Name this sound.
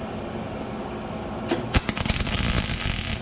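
welder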